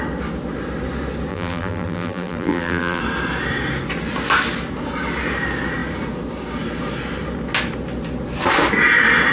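Frying pan's metal being bent by hand: a few sharp clicks as it gives, and one loud snap just before the end. Heavy, strained breaths come between the efforts.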